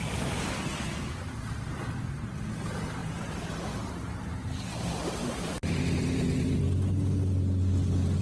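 Small waves washing onto a sandy beach, swelling and fading every few seconds, with wind on the microphone. About five and a half seconds in there is a sudden break, and after it a louder steady low motor hum sits under the surf.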